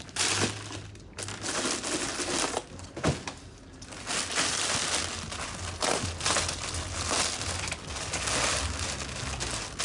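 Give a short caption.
Clear plastic garment packaging crinkling and rustling as it is handled, broken by several sharp knocks.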